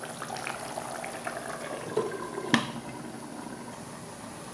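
Egg curry in green masala gravy simmering in a pan, a steady bubbling. About halfway through comes a single sharp clink as a glass lid goes on the pan, and after it the bubbling is quieter.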